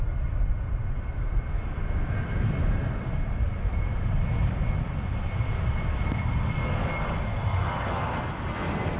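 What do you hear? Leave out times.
Jet airliner passing: a high engine whine climbs and holds.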